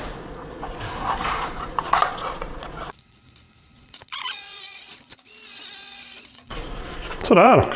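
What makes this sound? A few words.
tin snips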